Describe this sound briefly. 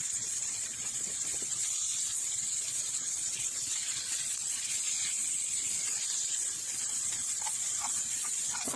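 Raw chicken pieces sizzling in a hot nonstick frying pan: a steady high hiss with scattered crackles and clicks as more pieces go in and are moved about. The audio is played at double speed.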